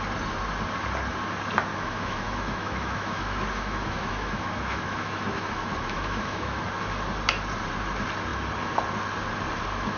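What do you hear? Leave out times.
Red-skinned peanuts frying in oil in a pan with a steady sizzle while being stirred with a wooden spatula. Occasional sharp clicks sound through it.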